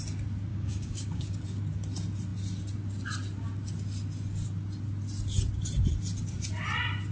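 Steady low hum with faint scattered ticks, and a short high-pitched call about six and a half seconds in.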